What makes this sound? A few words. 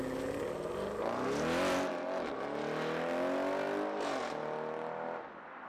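car engine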